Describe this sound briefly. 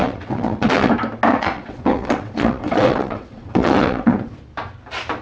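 Plastic headlight assembly of a 2007 Chrysler Pacifica being wiggled and pulled loose from the front end: a series of irregular knocks and rattles of hard plastic.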